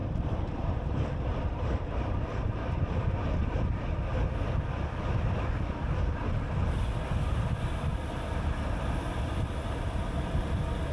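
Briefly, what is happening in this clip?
Wind rushing and buffeting on the GoPro's microphone while the bicycle moves at speed: a loud, steady rumble.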